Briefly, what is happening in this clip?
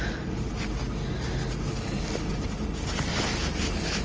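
Cotton fabric rustling and rubbing under the fingers as small sewn fabric pieces are turned right side out and their corners pushed out, with a few light ticks.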